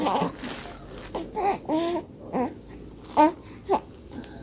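Baby fussing: a string of short, whiny cries and babbling sounds with quiet gaps between, as a tired infant protests while being dressed.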